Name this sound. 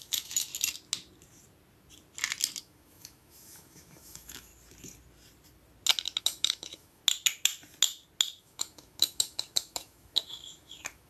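toy pot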